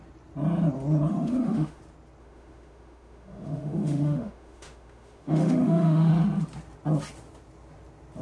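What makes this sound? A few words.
dog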